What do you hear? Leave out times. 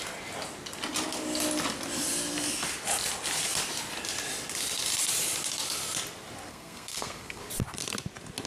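Handling noise.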